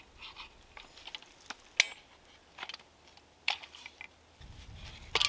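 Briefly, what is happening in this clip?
Wooden folding bucksaw being unfolded and assembled: its hardwood arms, stretcher and blade clack and click against each other in a dozen or so sharp, irregular knocks.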